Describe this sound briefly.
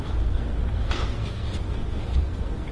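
Low, steady rumble of handling noise on a handheld camera's microphone as it is carried up a carpeted staircase.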